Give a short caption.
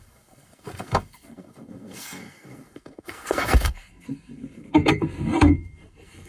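A boat's cabin table top being fitted onto its metal pedestal leg one-handed: a series of irregular knocks and bumps with rustling between.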